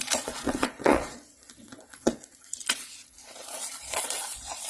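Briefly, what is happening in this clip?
Plastic shrink-wrap being torn open and peeled off a pack of paper, crinkling and crackling.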